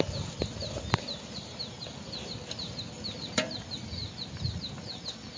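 Outdoor background with a fast, steady series of short high chirps, about five a second, and three sharp clicks at about half a second in, a second later and midway.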